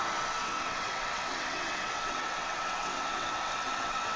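Handheld hair dryer running steadily: an even rush of blowing air with a steady high whine.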